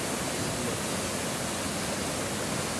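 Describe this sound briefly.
Waterfall water rushing: a steady, even roar with no breaks.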